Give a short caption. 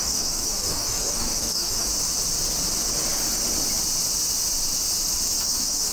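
Insects droning in a steady, unbroken high-pitched buzz.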